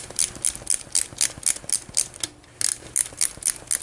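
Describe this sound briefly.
Quarter-inch drive ratchet clicking as it runs lifter block bolts down into an engine case.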